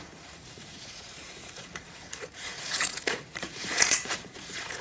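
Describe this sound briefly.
Fingers pressing and squishing slime. First a bubbly foam slime crackles and pops under the fingertips.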